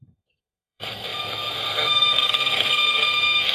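Radio signals from a cell phone antenna mast about 150 m away, made audible by a handheld RF meter: a loud, steady high-pitched whine of several held tones over a hiss, starting about half a second in.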